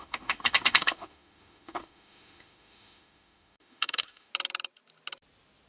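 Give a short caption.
Steel nuts and washers of a lathe lead-screw coupling clicking and rattling as they are handled and threaded on by hand.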